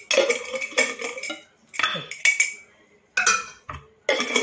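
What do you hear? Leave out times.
A spoon and dish clinking and scraping on a plate of food, in about six separate short bursts, each with a brief ring.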